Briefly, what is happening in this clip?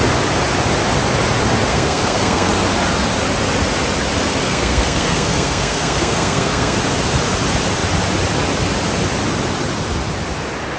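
Steady rush of falling water from a waterfall and the Cares river.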